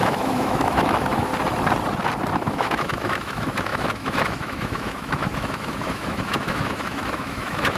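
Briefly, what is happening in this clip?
Wind buffeting the microphone, with the steady running and road noise of a moving bus, heard at an open bus window.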